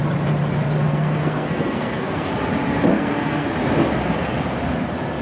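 Pickup-truck taxi driving along, heard from its open-sided passenger bed: a steady engine drone under a wash of road and wind noise, with a couple of knocks about three and four seconds in.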